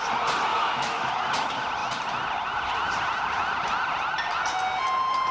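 Police vehicle siren sounding continuously over street noise, with sharp cracks every half second or so. Near the end the siren settles into steady tones.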